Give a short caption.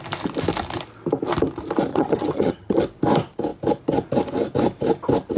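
Scrubbing a corroded battery terminal clamp clean by hand.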